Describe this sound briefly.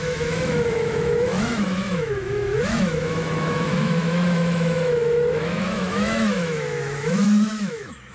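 The brushless motors and propellers of an iFlight Nazgul Evoque F5 5-inch FPV quadcopter whining, their pitch rising and falling with the throttle.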